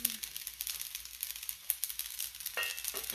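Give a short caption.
Cooked rice frying in hot oil in a black skillet, sizzling and crackling steadily.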